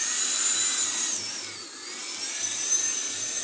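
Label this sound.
lawn mower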